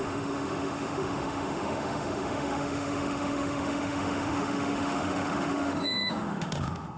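eufy robot vacuum running on carpet with a steady whirring hum. About six seconds in it gives a short beep, then its motor winds down with a falling whine and stops.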